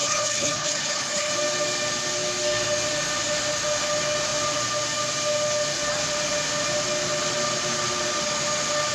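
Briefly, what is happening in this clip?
4-axis CNC router running with a steady whine and a rushing noise.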